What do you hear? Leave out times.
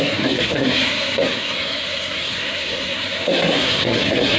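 Chicken pieces sizzling in hot coconut oil in a steel wok, with a steady hiss throughout. A metal ladle stirs and scrapes the wok in two louder stretches.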